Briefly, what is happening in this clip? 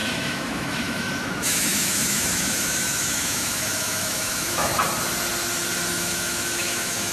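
Melamine lamination line machinery running with a steady hum and a thin high whine.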